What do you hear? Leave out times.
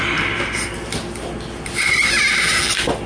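Two short squeaks of a tool being pushed into and levered against heat-softened plastic on a CB microphone element.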